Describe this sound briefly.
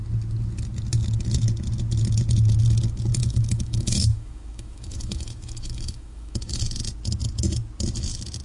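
Paper clips worn as fingernails scratching and tapping on a microphone's metal mesh grille.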